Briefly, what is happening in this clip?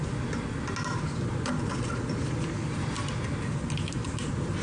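Scattered light metallic clicks and taps as a gasket plate and water-pump parts are slid down the driveshaft and over the mounting studs of an outboard lower unit, with a steady low hum underneath.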